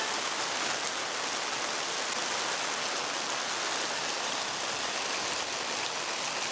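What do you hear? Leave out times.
Heavy rain falling steadily, a dense even hiss.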